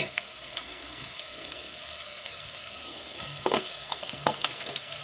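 Sliced onions sizzling steadily in hot oil in a steel pot. About three and a half seconds in come knocks and scraping as chopped tomatoes are tipped in with a spoon.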